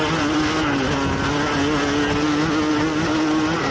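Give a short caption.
2007 Suzuki RM250's two-stroke single-cylinder engine with an FMF exhaust, ridden under load.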